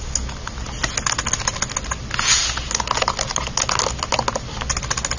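Typing on a computer keyboard: quick runs of keystrokes with short pauses between them, plus a brief soft rush of noise about two and a half seconds in.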